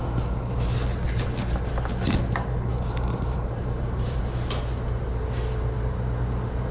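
Steady low room hum, with light handling rustles and clicks close to the microphone and one sharp knock about two seconds in.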